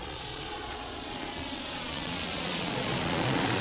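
Jet airliner approaching with its engines running, the noise growing steadily louder, with a high whine that slowly drops in pitch.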